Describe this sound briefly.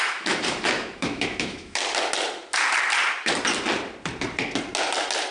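Group body percussion: hand claps and foot stamps on a hard floor, played in short rhythmic phrases with brief gaps between them. Each strike rings on in a hard-walled room.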